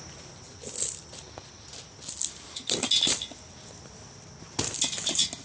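Crunching and rustling in a few short bursts, from steps on gravel and movement through dry brush, over a steady high insect drone.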